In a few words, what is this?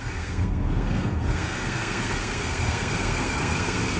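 motorcycle engine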